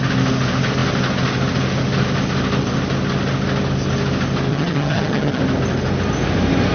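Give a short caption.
New Holland TC5.90 combine harvester running while harvesting barley: a steady engine drone under a broad mechanical rush.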